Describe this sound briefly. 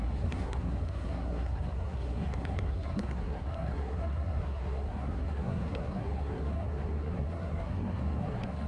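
Inside a Neobus Mega BRT bus under way.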